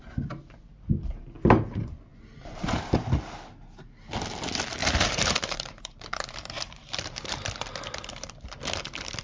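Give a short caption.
Clear plastic bags crinkling and rustling in irregular spells as bagged plastic model-kit runners are lifted out and handled.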